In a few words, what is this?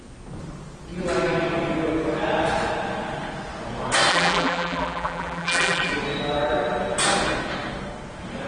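racquetball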